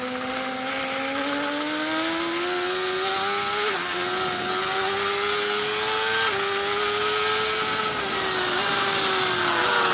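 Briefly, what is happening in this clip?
Racing motorcycle engine running hard on track.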